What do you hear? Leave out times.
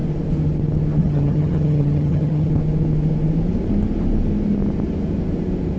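Alexander Dennis Enviro200 MMC single-deck bus heard from inside while on the move: the diesel engine and drivetrain run under steady road noise, with the engine note repeatedly rising and falling.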